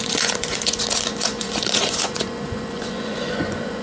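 Wrapper of a Bowman basketball card pack being torn open: a run of crinkles and crackles over the first two and a half seconds, then only faint rustling.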